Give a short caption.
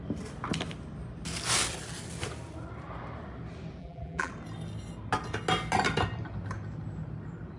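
Dishes and cutlery clinking.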